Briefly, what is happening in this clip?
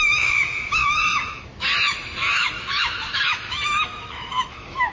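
Chimpanzee screeching.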